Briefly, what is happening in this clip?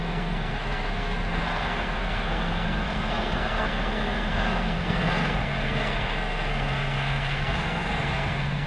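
Compact tractor's engine running, its speed stepping up and down a few times.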